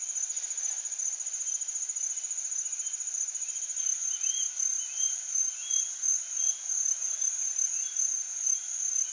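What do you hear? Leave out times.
Insect chorus.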